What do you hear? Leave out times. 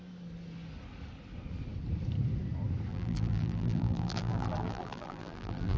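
Rally cars driven hard on a gravel stage, engines revving and changing pitch through the gears.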